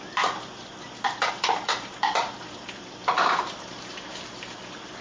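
Small plastic prep bowls tapped against a wooden spoon and the pan as basil leaves and scallions are knocked out into a hot skillet: a run of light, sharp knocks, with a louder clatter about three and a half seconds in.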